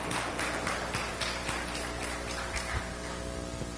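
Congregation closing their Bibles: a faint run of quick page rustles and taps that dies away about three seconds in, over a steady low hum.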